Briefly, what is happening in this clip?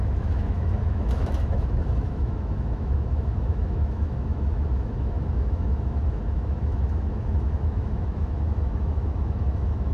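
Cabin sound of a 2019 IC CE school bus with a Cummins ISB 6.7 inline-six diesel, cruising on the highway: a steady engine drone and hum under constant road noise, heard from the driver's seat.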